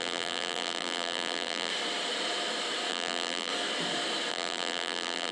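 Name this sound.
steam locomotive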